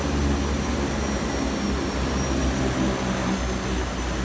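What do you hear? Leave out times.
Twin Otter's two Pratt & Whitney Canada PT6A turboprop engines and propellers heard from inside the cockpit.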